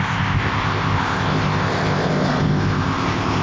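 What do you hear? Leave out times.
Road traffic at a city street intersection: cars passing with steady tyre and engine noise.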